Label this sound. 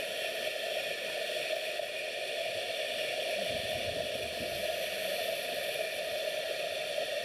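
scuba bubbles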